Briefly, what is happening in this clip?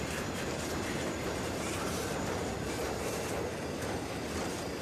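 Intermodal freight train rolling past close by, wheels rumbling and clicking over the rails.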